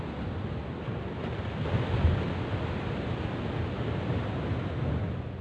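Ocean surf breaking against shoreline rocks: a steady rush of waves that swells louder about two seconds in and fades out near the end.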